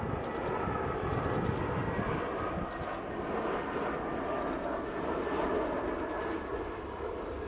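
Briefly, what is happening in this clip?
Turbofan engines of a Vueling Airbus A320-family airliner on final approach.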